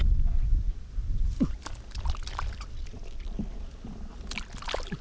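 Water sloshing and splashing, with irregular small sharp splashes.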